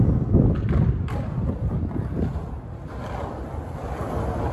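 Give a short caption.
Skateboard wheels rolling loudly over concrete, with several sharp clacks of the board scattered through.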